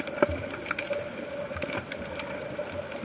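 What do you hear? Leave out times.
Underwater ambience: a steady hum with scattered sharp clicks and crackles throughout, a few of them louder.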